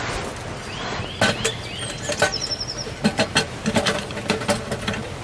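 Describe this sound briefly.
Metal cookware clinking and knocking as a pot with a lid and bail handle is set on a wood-burning twig stove and handled: a string of sharp clinks with a brief metallic ring.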